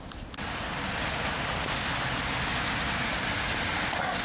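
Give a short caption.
Steady low rumble of wind on the microphone and bicycle tyres on a wet, slushy road while riding.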